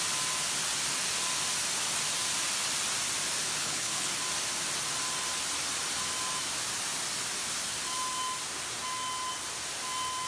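Water gushing from a burst pipe: a loud, steady rush that cuts in just after the start and stops suddenly near the end, with a faint high beeping tone coming and going over it.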